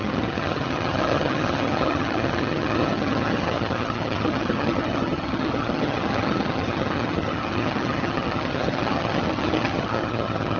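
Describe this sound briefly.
Single-cylinder dual-sport motorcycle engine running steadily while riding a rough gravel trail.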